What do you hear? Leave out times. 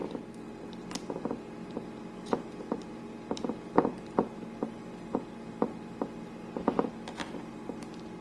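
Hands folding and pressing raw pastry edges over a filled tartlet: many irregular soft taps, clicks and squishes.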